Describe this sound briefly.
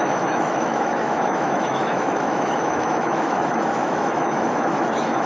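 Steady cabin roar of a Boeing 737-300 flying above the clouds, heard from a window seat over the wing: engine and airflow noise from its CFM56-3 turbofans, even and unchanging.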